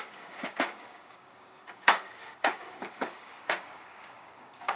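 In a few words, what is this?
grill brush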